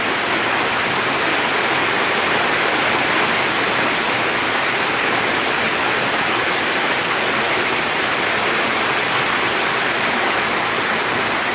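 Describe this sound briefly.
Steady hiss of a gas stove burner on a high flame under a covered aluminium pot that has come to the boil.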